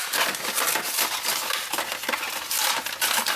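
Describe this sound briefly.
Plastic blister packaging crackling and its cardboard backing card tearing as a toy blister pack is ripped open by hand, a rapid irregular run of sharp clicks and crinkles.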